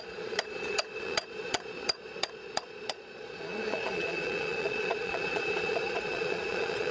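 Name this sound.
hammer and chisel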